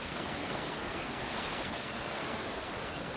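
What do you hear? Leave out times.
Shallow sea waves washing and breaking around the iron legs of a seaside pier, a steady rushing hiss.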